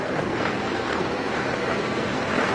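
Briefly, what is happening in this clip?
Pickup truck engine running as it drives through a shallow creek, with water splashing and rushing around the tyres. It grows steadily louder as the truck approaches and passes close by.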